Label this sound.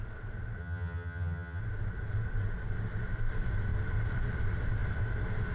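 motorcycle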